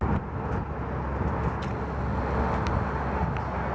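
Steady outdoor background noise, an even hiss with a low rumble underneath, with a few faint ticks.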